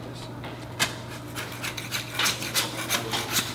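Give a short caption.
A pole-mounted cartridge gun filling a concrete floor joint with polyurea filler, its nozzle giving scattered light clicks and scrapes as it is drawn along the joint, over a steady low hum.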